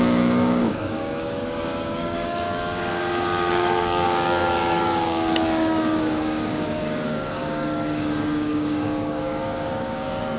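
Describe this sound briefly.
Brushless electric motor and propeller of a radio-controlled Hawker Hurricane model plane whining in flight. It holds a steady high throttle for a long stretch.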